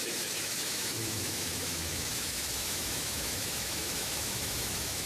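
Blue Origin New Shepard's BE-3 hydrogen-oxygen rocket engine firing at ignition and liftoff: a steady, dense rush of rocket exhaust noise, with a deep rumble that grows stronger about half a second in.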